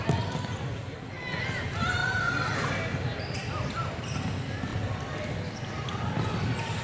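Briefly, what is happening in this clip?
Gym noise from a youth basketball game: a basketball bouncing on a hardwood court, with players' and spectators' voices echoing in a large hall.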